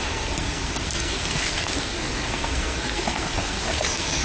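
Scattered soft taps, rustles and wet handling noises from hands working with a peeled banana stem, leaves and eels, over a low rumble. A faint, thin high tone enters near the end.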